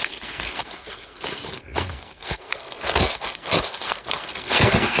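Cardboard box being cut and torn open with a knife: an irregular run of scraping, tearing and crinkling with sharp clicks, loudest near the end.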